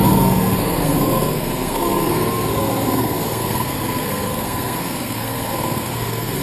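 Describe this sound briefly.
Street traffic on a wet road.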